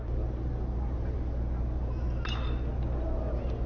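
A metal college baseball bat pings sharply once as it hits the pitch, about two and a half seconds in, over a steady stadium hum and crowd murmur.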